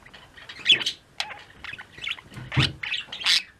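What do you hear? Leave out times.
A flock of pet budgerigars chirping and trilling in quick, overlapping chatter.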